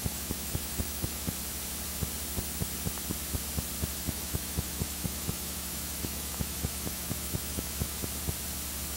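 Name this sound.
electrical hum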